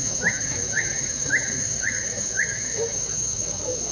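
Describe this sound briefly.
Steady, high-pitched drone of insects.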